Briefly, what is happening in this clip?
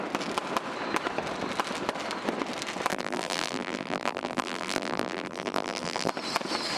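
Many fireworks and firecrackers going off at once across a town: a continuous, overlapping barrage of bangs and crackling.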